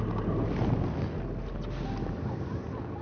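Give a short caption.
Wind on the microphone and water moving around a small boat as a landing net is worked at its side, over a steady low hum.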